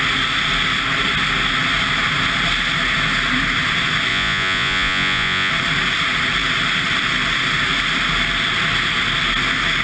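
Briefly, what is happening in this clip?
Ski-Doo MXZ 600 X-RS snowmobile running steadily under way: a faint engine drone under an even rushing hiss.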